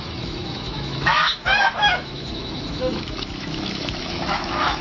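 Domestic ducks quacking loudly: two harsh calls back to back a little over a second in, and a fainter one near the end.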